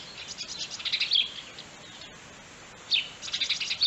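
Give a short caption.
Woodland birdsong from several birds: a busy stream of quick, high chirps and trills.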